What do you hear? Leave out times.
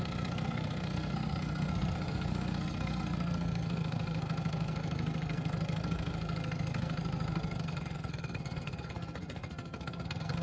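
A 1962 Commodore 7.5 hp outboard with a West Bend two-stroke powerhead runs steadily under way, pushing the boat.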